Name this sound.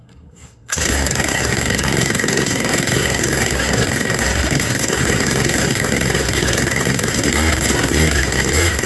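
dirt bike engine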